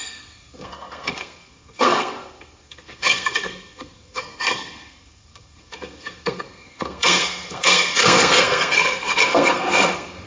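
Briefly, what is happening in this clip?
Hand work on the metal hydraulic coupler fittings of a garden tractor.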